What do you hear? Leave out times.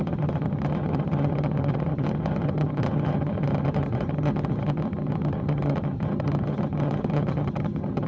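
Steady low roar inside the cabin of a Boeing 777-300ER in flight: its GE90-115B turbofans and the airflow past the fuselage, with a faint steady hum above the roar.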